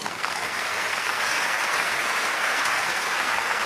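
Tennis crowd applauding at the end of a point. It swells within the first half second and then holds steady.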